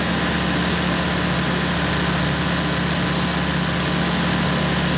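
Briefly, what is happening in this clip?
Zlin Savage light aircraft's engine and propeller running steadily in flight, heard from inside the cockpit.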